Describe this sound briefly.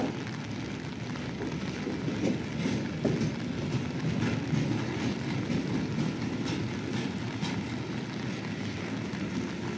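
Freight train of flat wagons loaded with concrete railway sleepers rolling past.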